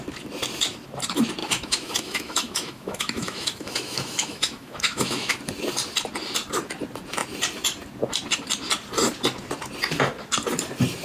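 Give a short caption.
Close-up eating sounds of a man chewing boiled dumplings: a steady run of small wet mouth clicks and smacks.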